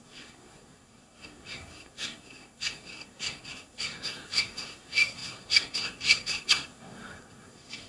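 Parts of a wooden replica rifle rubbing and squeaking against each other and under the hands as it is handled: a run of short scraping strokes, about two a second, starting about one and a half seconds in and stopping near the end.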